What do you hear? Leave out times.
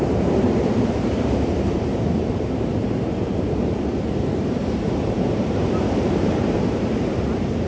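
Small ocean waves washing up on a sandy beach: a steady, low surf noise.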